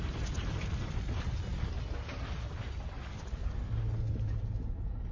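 Intro sound-design effect of a deep, continuous rumble with crackling like breaking stone, its crackle thinning out near the end.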